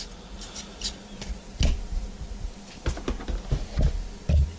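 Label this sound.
card pack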